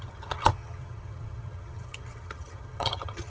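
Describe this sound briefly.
Scattered short snips, taps and paper rustles of hands working with paper, a roll of double-sided tape and scissors on a cutting mat, over a steady low hum.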